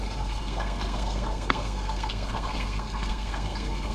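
Paintbrush dabbing and brushing a thick, wet caustic-soda and xanthan-gum stripper gel onto painted sheet metal: soft wet ticks and smears, with one sharper tick a little under two seconds in.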